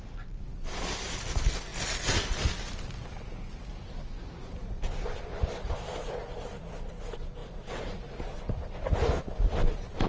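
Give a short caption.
Oil paint being mixed on a palette.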